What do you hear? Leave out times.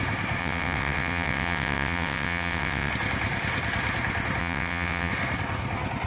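Engine of a water-well drilling rig running steadily.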